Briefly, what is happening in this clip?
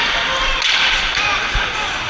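Live ice hockey play close to the boards: skates scraping across the ice under a sharp clack of stick and puck.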